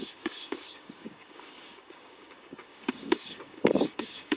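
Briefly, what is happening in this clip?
Boxing gloves smacking into focus mitts in quick runs of sharp slaps.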